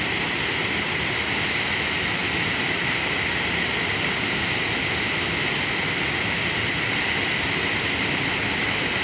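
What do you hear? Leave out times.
Waterfall pouring into a pool: a steady rush of falling water.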